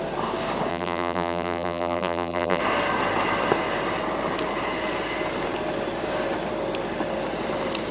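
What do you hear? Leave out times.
Pickup truck engines running steadily while the trucks drive through deep snow.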